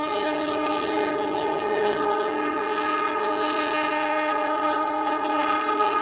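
Meter-gauge diesel locomotive's horn blowing one long unbroken blast, several pitches sounding together, growing louder as the train approaches.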